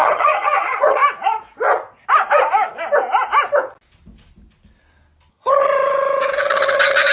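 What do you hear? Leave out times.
A dog barking and yapping in rapid, repeated bursts, a protective outburst at a man touching its owner.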